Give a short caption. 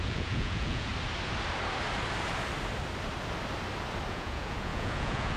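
Typhoon winds and heavy rain lashing coconut palms.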